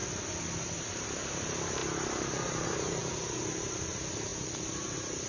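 Steady outdoor background noise: a continuous high hiss over a low rumble, with a faint engine-like hum that swells slightly a couple of seconds in.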